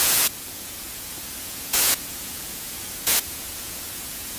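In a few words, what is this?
static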